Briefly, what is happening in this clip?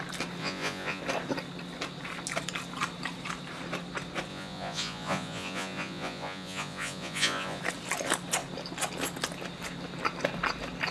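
Close-miked chewing of spicy cold noodles and pig's trotter meat: a steady run of small wet mouth clicks.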